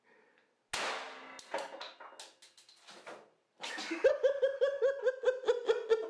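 A single shot from a Walther P99 T rubber-bullet pistol, sudden and ringing briefly in the small room, about half a second in. For the last three seconds it is followed by loud, high-pitched laughter that comes in quick repeated bursts.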